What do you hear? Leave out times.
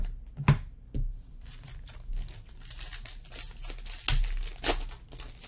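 2014 Panini Select football cards being handled by hand.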